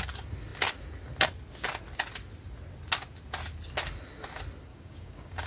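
Plastic 3x3 speed cube being turned by hand: its layers snap round in a quick, irregular run of about a dozen sharp clicks, with a short pause before a couple more near the end.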